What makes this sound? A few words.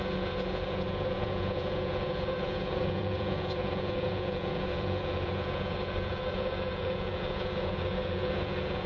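loader engine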